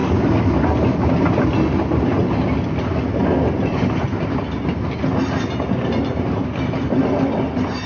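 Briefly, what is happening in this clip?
A train running at speed on track, its wheels clicking rhythmically over the rail joints.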